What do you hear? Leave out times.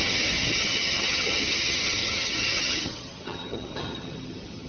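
CNC plasma cutting torch cutting steel plate.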